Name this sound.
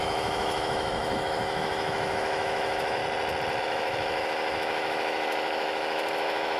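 RC truck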